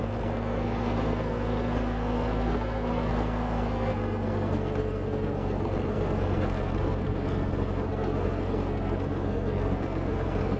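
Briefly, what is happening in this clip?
1958 Massey Ferguson tractor engine running steadily under load, driving a snowblower that is throwing snow.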